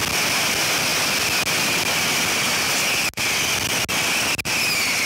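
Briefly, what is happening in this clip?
Fireworks on a burning pyrotechnic bull (torito) going off nonstop.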